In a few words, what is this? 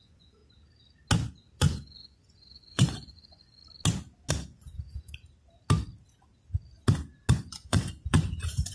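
bamboo chopping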